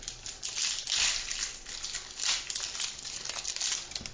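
Foil trading-card pack wrapper crinkling and tearing in the hands as it is opened and crumpled, in a run of irregular crackles, the loudest about a second in.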